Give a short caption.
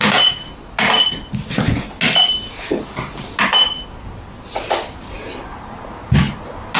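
Xiangqi pieces clacked down onto the board one move after another.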